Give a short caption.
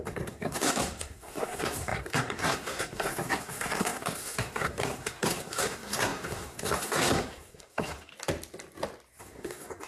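Long corrugated cardboard box being torn open by hand.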